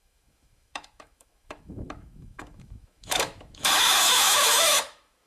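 A few clicks and knocks, then a power drill runs in one loud burst of about a second, backing out a screw.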